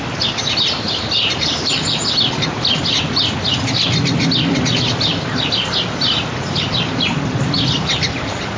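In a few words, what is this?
bird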